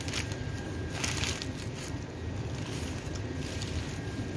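Plastic packaging crinkling and rustling as a bag of frozen French fries is handled inside a thin plastic shopping bag, in irregular crackly strokes over a steady low hum.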